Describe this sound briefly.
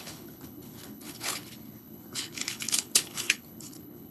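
Scissors snipping and hands tearing dry, dead leaves off a potted houseplant, with crisp crackling and leaf rustling. The snips and crackles come irregularly throughout.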